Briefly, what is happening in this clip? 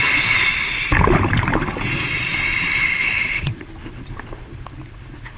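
Scuba diver breathing through a regulator, heard underwater: a high hiss on each inhalation alternating with a rumbling rush of exhaled bubbles.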